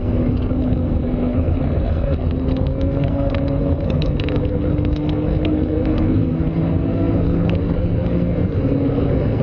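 BMW Z4 sDrive35is's twin-turbocharged inline-six engine running hard at track speed, heard from inside the cabin, its pitch climbing slowly, with tyre and wind noise underneath.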